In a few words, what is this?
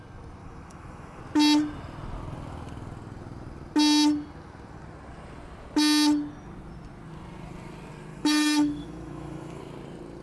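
horn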